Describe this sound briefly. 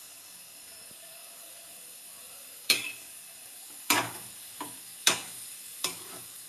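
Julienned carrots frying in hot oil and ghee, sizzling steadily.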